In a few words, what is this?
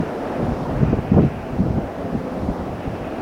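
wind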